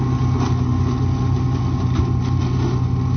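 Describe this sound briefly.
Same Explorer II 60 Turbo tractor's diesel engine running steadily while it drives a Maschio Giraffe flail mulcher, with a steady whine over the engine note.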